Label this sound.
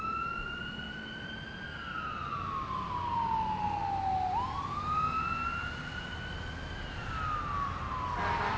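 fire engine siren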